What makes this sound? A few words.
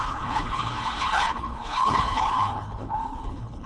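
tire skid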